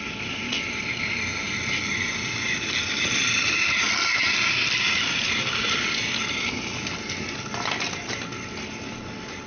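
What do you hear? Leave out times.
Motorised toy train's small electric motor and gears whirring steadily.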